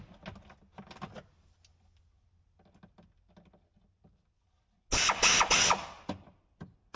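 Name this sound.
power ratchet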